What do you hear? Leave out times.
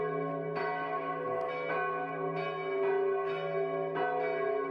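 Several church bells ringing together in a continuous peal from the tower, the strokes following one another without a break and each leaving the others still ringing.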